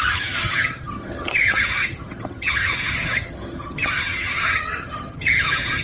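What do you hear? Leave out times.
Recorded blue jay calls played by a Wild Republic Audubon Blue Jay plush's sound box.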